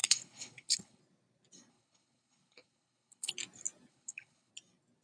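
Kacha Mango Bite hard candy being sucked in the mouth: scattered small clicks of the candy against the teeth and soft wet mouth sounds, busiest in the first second and again a little past the middle.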